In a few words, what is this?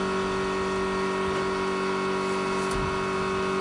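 pressure washer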